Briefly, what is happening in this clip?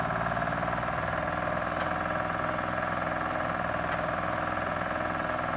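Timberjack 225 skidder's diesel engine idling steadily.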